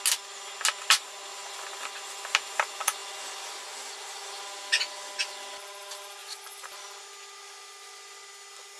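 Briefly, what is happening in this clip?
Sharp clicks and knocks at irregular intervals from metal marking tools and hardwood blocks being handled on a wooden workbench, over a steady hum.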